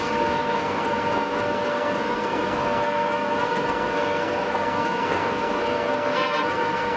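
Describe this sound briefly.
Diesel train engine running steadily, a drone of several held tones with a whine that does not change.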